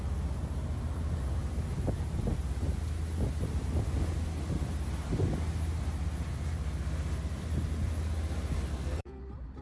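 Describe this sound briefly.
Motorboat under way at speed: a steady low engine drone under heavy wind buffeting on the microphone and rushing water.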